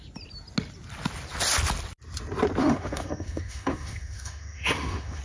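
Kitchen knife chopping tomatoes on a plastic cutting board: a few sharp knocks of the blade on the board, about a second apart, over outdoor background noise, with a short louder rustling burst about one and a half seconds in.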